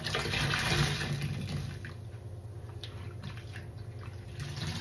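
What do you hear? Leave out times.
Sponges being squeezed and pressed in a basin of sudsy rinse water, the water squelching and gushing out of the foam.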